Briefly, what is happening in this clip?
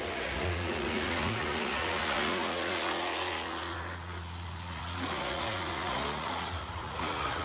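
Monster truck supercharged V8 engines running loudly, their pitch rising and falling as they are revved.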